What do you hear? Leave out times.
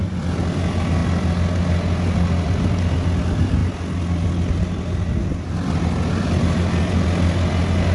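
Kubota crawler rice combine harvester's diesel engine running steadily under load as it harvests, a deep, even drone.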